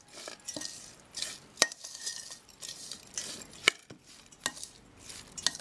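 Grated coconut and jaggery being mixed by hand in a stainless steel bowl: a rustling, scraping sound with irregular sharp clinks against the metal bowl.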